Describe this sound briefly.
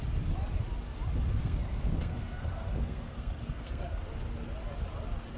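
Busy city-street ambience.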